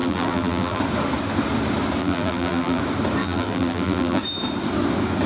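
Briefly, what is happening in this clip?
A long freight train of hopper wagons rolling past: a steady rumble of wheels on rail, with scattered clicks over the rail joints and several brief high wheel squeals.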